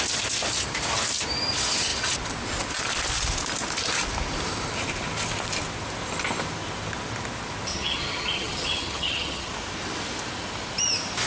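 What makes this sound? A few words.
digging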